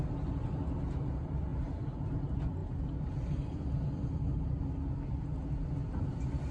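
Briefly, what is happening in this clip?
Cabin noise of a delivery van being driven: steady engine and road rumble throughout.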